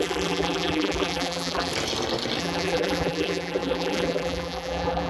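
Sparge water poured steadily from a saucepan into a grain bag in a plastic bucket, splashing as it fills: the final sparge, rinsing the last sugars from the mashed grain.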